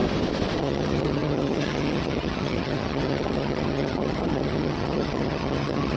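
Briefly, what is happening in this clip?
Steady low rumble and hiss on the microphone, with faint scattered clicks from hands working wires into an electric scooter's deck.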